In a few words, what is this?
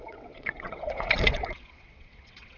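water splashing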